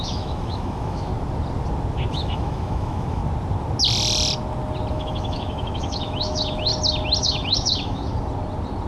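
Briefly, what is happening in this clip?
Spotted towhee calling.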